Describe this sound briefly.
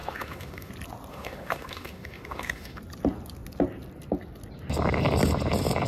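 Wooden paddle stirring thick porridge in an aluminium pot: scattered wet squelches and plops.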